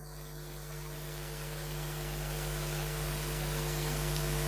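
Steady electrical hum with a hiss that grows slowly louder, with no other sound.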